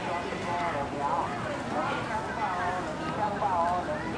林口老街市場 - 菜販叫賣聲
臺灣